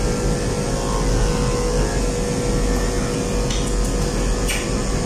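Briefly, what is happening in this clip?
Steady machine hum with a faint steady tone in it, unchanging throughout.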